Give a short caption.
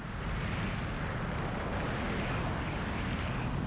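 Free-fall wind rushing and buffeting over a skydiver's camera microphone, a steady loud noise.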